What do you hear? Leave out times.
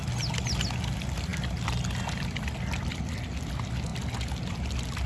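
Outdoor river ambience: a steady low rumble, with light water splashing and lapping from fish jumping at the river surface. Birds chirp now and then.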